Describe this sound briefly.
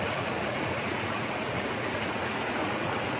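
Small creek waterfall pouring over a fallen log into a shallow pool: a steady, unbroken rush of falling water.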